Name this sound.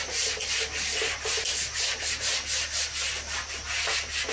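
whiteboard eraser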